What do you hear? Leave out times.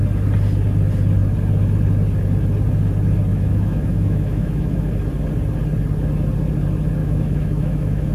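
Bosch dishwasher running early in its Pots and Pans 70°C programme.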